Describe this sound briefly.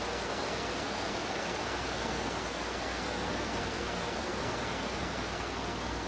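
Steady rushing hum of a stationary 413/455-series electric train's roof air-conditioning and auxiliary equipment running while it stands at the platform.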